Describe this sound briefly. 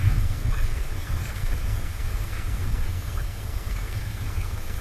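Sea kayak under way: paddle blades dipping and dripping with small splashes of water, over a steady low rumble.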